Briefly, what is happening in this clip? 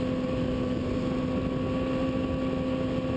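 Motorcycle engine heard from an onboard camera.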